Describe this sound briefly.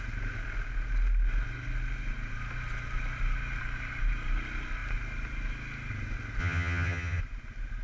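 Polaris 335 ATV's single-cylinder four-stroke engine running as the quad is ridden over rough ground.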